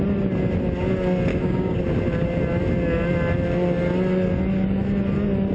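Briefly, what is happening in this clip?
Ski-Doo XP snowmobile's 600 SDI two-stroke twin engine running under way.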